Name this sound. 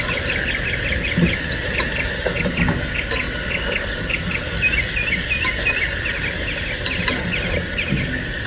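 insect chirping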